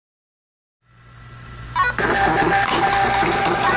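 Seiko Instruments portable thermal printer printing a report, its print head and paper-feed motor running steadily. It starts about a second in and gets louder about two seconds in, with a sharp click near the end.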